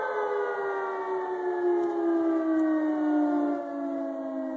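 Tsunami warning siren winding down. Its several-toned wail slides steadily lower in pitch and fades.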